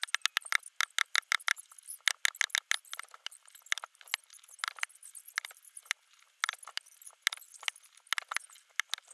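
Punches and strikes landing on handheld karate strike pads, played back sped up: a fast run of sharp, high-pitched slaps, several a second, in uneven bursts.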